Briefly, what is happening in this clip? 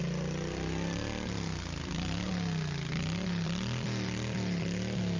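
Tractor engine running hard under load, its revs rising and falling over and over.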